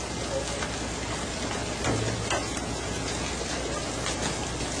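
Steady hiss of rough, foaming sea water and wind against a fishing boat, with a few short sharp sounds, one about halfway through and another near the end, as fish are hauled aboard.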